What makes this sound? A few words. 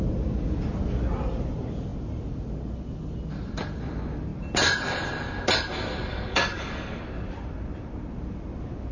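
metal clank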